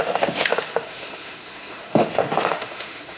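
Small hard objects clicking and clattering as the contents of a speaker box are handled by hand, in two short flurries: one at the start and one near two seconds in.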